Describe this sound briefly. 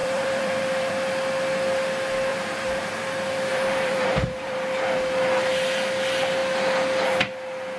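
Hoover Whirlwind bagless cylinder vacuum cleaner running at a steady pitch with a high motor whine over the rush of air, its floor head being pushed over carpet.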